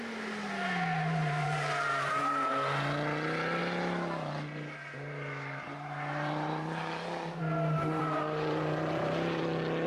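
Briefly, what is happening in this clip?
Ford Focus ST hill-climb car's turbocharged five-cylinder engine revving hard up through the gears and easing off into hairpins, its pitch repeatedly climbing and dropping.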